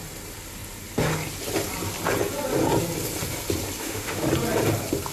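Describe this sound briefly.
Pepper and tomato stew base frying in oil in a metal pot, with a steady sizzle.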